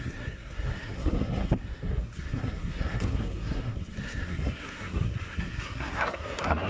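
Electric mountain bike ridden along a dirt singletrack: wind buffeting the microphone, tyres rolling over dirt and loose stones, and knocks and rattles from the bike over bumps. A louder scraping hiss comes about six seconds in.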